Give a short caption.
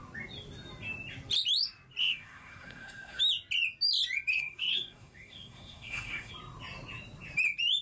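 Caged Oriental magpie-robin singing.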